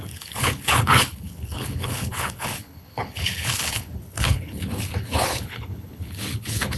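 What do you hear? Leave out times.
Irregular rubbing and scraping strokes on a hard surface, with occasional sharper knocks.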